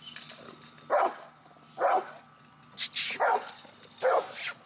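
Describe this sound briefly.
Brindle pit bull barking at a cat.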